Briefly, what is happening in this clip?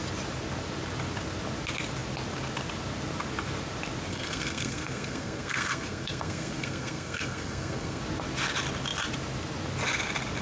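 Small metal spatula scraping and crumbling a pressed powder makeup cake out of its plastic compact, in scattered scratchy strokes with sharp clicks and taps of the case.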